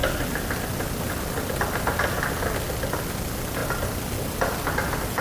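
Irregular clusters of light clicks from a clamshell bearing puller being worked by hand to pull a bearing off an engine crankshaft, over a steady low hum.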